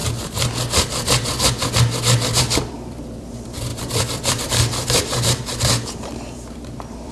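An apple, skin on, being grated on a metal box grater: quick, rhythmic rasping strokes in two runs, with a short pause between them, stopping about two-thirds of the way through.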